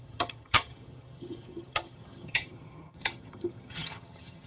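A series of about six sharp, irregularly spaced clicks over a low steady hum.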